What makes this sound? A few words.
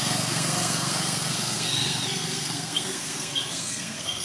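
engine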